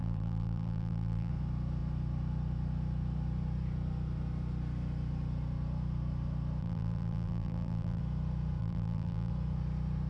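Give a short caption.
Steady low drone of an idling engine, unchanging throughout.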